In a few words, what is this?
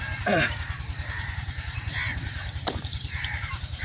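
digging tool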